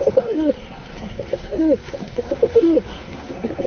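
Domestic pigeons cooing: a run of short coos, each dipping in pitch, coming in several groups.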